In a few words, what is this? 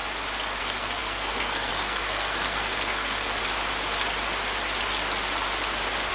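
rain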